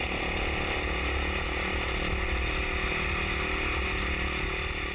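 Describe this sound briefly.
ATK 600 flat-track motorcycle's Rotax single-cylinder four-stroke engine running at a steady road cruise.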